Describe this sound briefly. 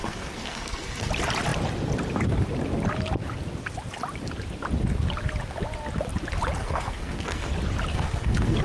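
Kayak moving down a river: irregular paddle splashes and water lapping at the hull, with wind buffeting the microphone at times.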